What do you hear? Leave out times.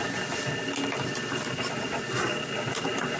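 Plastic Lego bricks clicking as they are handled and pressed onto the build.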